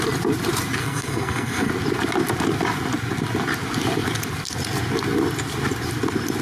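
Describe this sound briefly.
Outdoor ambience of scattered light taps and clicks.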